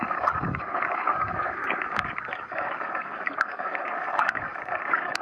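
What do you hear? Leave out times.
Underwater ambience picked up by a camera held under the surface.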